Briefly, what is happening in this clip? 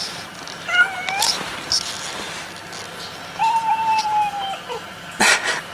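Domestic cat meowing repeatedly.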